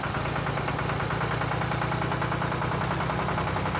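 Tractor engine idling with a steady, fast, even chug.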